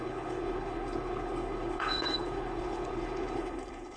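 Induction cooktop humming steadily under a saucepan of heating jelly liquid. About halfway through come two clicks and a short high beep as the hob is switched off, and the hum dies away near the end.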